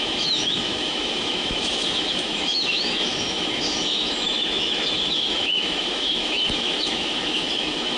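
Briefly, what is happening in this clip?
Outdoor pond ambience from a live wildlife-cam microphone: scattered short bird chirps and calls over a steady high-pitched background hum.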